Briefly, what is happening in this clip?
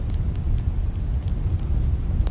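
Wood fire crackling in a small folding metal box stove: scattered sharp pops and snaps over a steady low rumble.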